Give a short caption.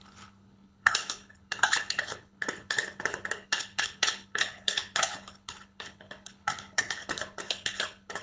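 Metal cutlery scraping and clinking against the inside of an opened tin of tuna as the fish is dug out.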